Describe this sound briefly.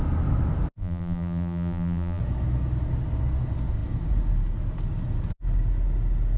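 Cabin noise of a Ford on the move: a steady low engine and road rumble.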